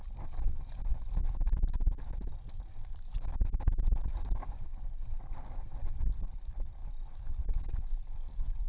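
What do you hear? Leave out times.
Heavy wind rumble buffeting a rider-mounted camera's microphone as a GT Zaskar LE hardtail mountain bike runs fast down a dirt trail. Frequent sharp rattles and knocks come from the bike jolting over bumps.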